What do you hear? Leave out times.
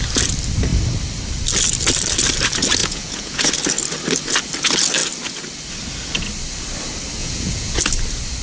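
Light clicks, rattles and rustling from hands handling a freshly caught bass and its lure.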